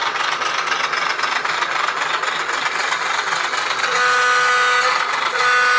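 ESU LokSound V5 Nano decoder playing a Baldwin VO-1000 diesel switcher's engine sound through a tiny 8x12 mm sugar cube speaker in the moving N scale model. Near the end the horn sounds twice, a longer blast and then a shorter one.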